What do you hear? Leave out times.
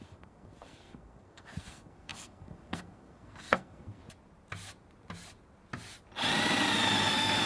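Cordless drill boring holes through a wooden batten: three runs of the motor.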